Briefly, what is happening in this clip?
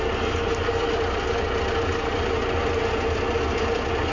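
Mechanical battery-recycling machinery running steadily while crushed alkaline batteries are processed: a continuous machine hum with a few steady tones.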